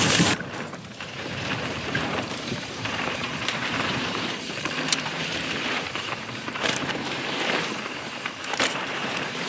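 Mountain bike riding down a dirt trail: a steady rush of tyre and wind noise on the camera microphone, with a few sharp knocks from the bike over the ground, after a loud burst at the start.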